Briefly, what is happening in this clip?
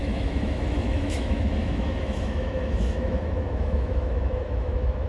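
Passenger train running on the tracks: a steady low rumble with a faint whine.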